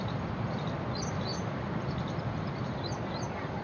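Outdoor ambience: birds chirping in short high-pitched calls and a fast, even trill over a steady low rush of background noise.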